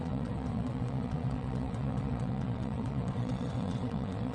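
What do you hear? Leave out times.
A steady low background hum with no distinct events.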